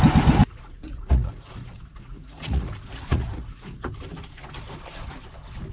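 Fishing boat's engine running with an even pulse, then cut off abruptly less than a second in. A few dull knocks and faint water sounds follow.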